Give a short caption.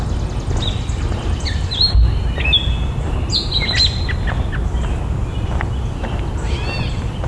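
Several birds chirping and calling over one another in short repeated notes, over a low steady rumble.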